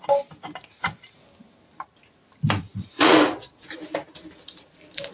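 Small metallic clicks and knocks of a clutch hub locking tool and parts being handled on a motorcycle clutch hub, with a louder knock a little past halfway.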